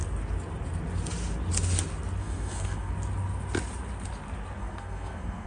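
Steady low background rumble, with light rustling and a few small clicks as hands dig among carrot foliage and soil in a plant pot.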